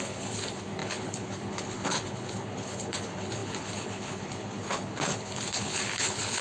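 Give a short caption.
Bubble wrap and packing foam crinkling and rustling as a parcel is cut and pulled open by hand.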